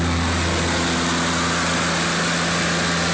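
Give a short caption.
Seaplane's propeller engines running in cruise, heard from inside the cabin.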